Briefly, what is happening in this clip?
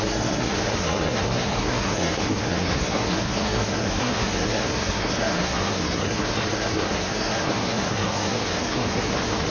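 Fast brown floodwater rushing steadily through a flooded road underpass, with wind buffeting the microphone.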